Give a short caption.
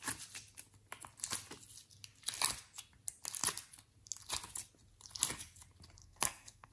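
Hands squeezing and kneading sticky slime and pressing slime hearts out of a plastic heart-shaped mold, making irregular wet, sticky clicks and squelches.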